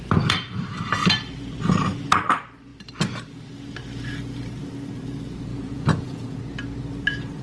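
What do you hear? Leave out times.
Kitchen tap running into a stainless steel sink while dishes are scrubbed, with a few clinks.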